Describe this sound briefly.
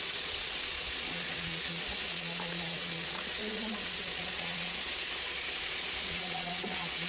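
Raw chicken pieces sizzling in hot oil in a pan with lemongrass and ginger, being browned before simmering. A steady frying hiss, with a few light clicks as a wooden spatula stirs.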